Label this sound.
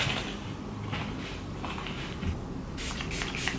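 spray bottle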